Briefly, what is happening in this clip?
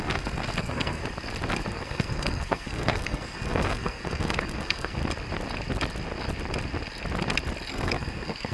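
Steady wind noise buffeting the microphone of a camera on a racing bicycle riding at speed in a pack, with rushing road noise underneath.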